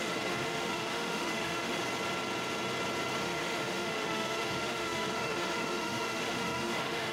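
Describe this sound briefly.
Colchester Student geared-head lathe running steadily, its gearbox giving a constant whine of several tones, while a high-speed-steel tool takes a turning cut along a spinning metal bar.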